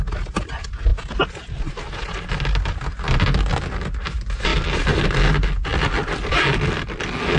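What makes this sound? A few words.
seat armrest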